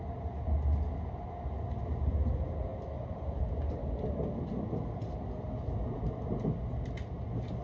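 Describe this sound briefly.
Cabin running noise of an N700S Kamome Shinkansen train pulling out and gathering speed.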